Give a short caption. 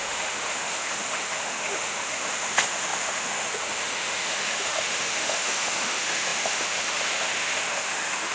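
Water rushing steadily over a small waterfall.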